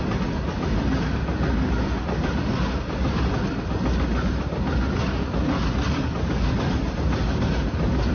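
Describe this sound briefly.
A train running directly over a microphone lying between the rails.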